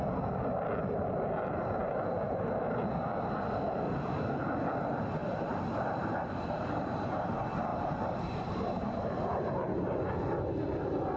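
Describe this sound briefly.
F/A-18 fighter jet's engines passing in a display flight.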